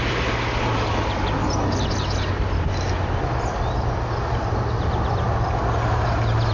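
Rural outdoor ambience: an insect's steady high trill with a few short bird chirps, over a low steady rumble that grows slightly louder near the end.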